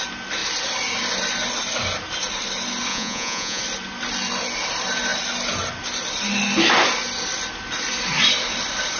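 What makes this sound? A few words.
UV printer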